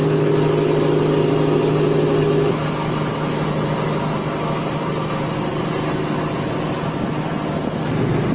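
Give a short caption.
A fishing boat's engine running at a steady speed, a loud, even drone. The pitch and tone shift a few times as the shots change.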